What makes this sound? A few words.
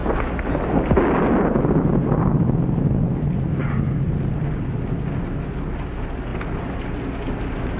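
rain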